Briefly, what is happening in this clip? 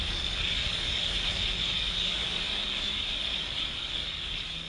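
Jet ski running at speed on open water: a steady engine drone under wind rushing over the microphone and water hiss from the hull.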